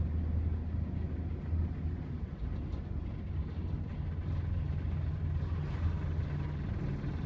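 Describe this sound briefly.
Badgerline bus J858 FTC heard from inside the saloon while under way: a steady low engine drone with a few short rattles and knocks.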